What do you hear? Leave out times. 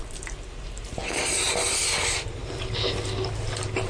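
Close-miked chewing and biting of rice and oily mutton curry, eaten by hand, with wet mouth clicks and smacking.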